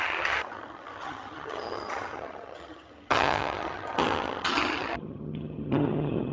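Table tennis rally: the celluloid ball pinging off rubber bats and the table, with voices in the hall. The sound jumps abruptly in level a few times.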